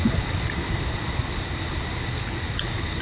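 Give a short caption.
Night insects chirping in a steady, fast, even pulse, over a young fox chewing at a tree stump.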